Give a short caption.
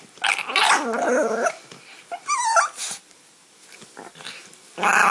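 Pomeranian puppy play-growling in a warbling, wavering pitch.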